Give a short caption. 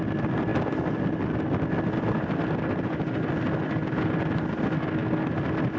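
A boat's outboard motor running at a steady speed under way, with wind buffeting the microphone and water rushing along the hull.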